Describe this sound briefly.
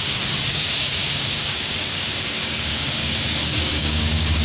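Heavy rain and tyres hissing through standing water on a wet road, with the engines of trucks and other traffic passing.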